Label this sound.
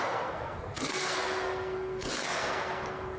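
gunshot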